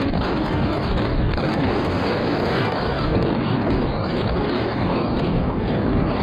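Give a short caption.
Sprint car engine heard from on board while racing on a dirt track, running hard with its pitch wavering up and down, under heavy wind buffeting on the microphone. Loud and constant throughout.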